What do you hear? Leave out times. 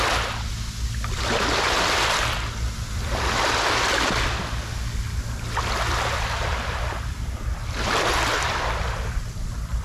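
Waves breaking on a sandy beach.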